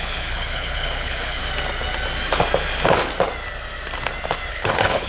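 Smittybilt X2O 12,000 lb electric winch whining steadily under load as it drags a large fallen tree. Branches crack and snap in two clusters, about two and a half seconds in and again about four and a half seconds in.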